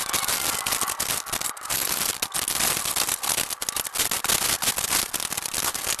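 Rapid, irregular metallic clicking, clanking and scraping as transmission cooler lines are bent and worked out from under the vehicle.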